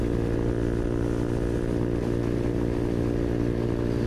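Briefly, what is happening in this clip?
Motorcycle engine running at a steady cruise.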